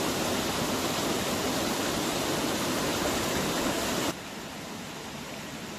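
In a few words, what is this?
stream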